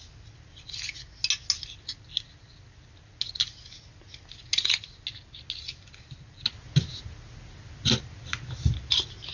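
Utility-knife blade scraping and cutting under an old rubber gasket on a lathe coolant pump's switch housing. It comes as a series of short scratchy clicks and scrapes with pauses between.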